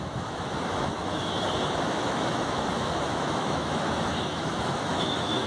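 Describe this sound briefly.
Loud, steady noise of motor traffic and rain on a waterlogged city street.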